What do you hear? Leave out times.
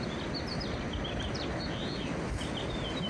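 A small songbird sings two short phrases of quick, high chirps.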